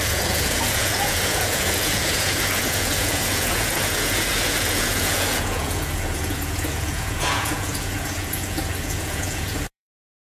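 Water sprayed as a fine steady mist from a sprayer onto potting soil in a small plastic pot, a hiss that stops about halfway through. A quieter, duller sound follows, then the audio cuts to silence near the end.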